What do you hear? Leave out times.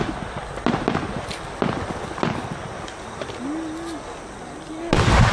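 Fireworks over a wide open sky.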